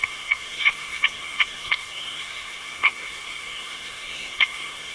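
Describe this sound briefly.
Bald eagle calling at the nest: a quick run of about seven short, high, clipped notes.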